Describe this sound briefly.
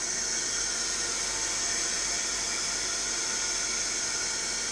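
Manurhin KMX 326 Swiss-type CNC lathe running: a steady, high-pitched machine whine with hiss.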